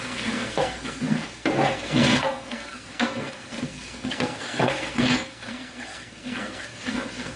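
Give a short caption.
A long metal ladle stirs and scrapes a thick onion-and-tomato masala in a large aluminium pot, with irregular clanks against the pot and the masala sizzling underneath.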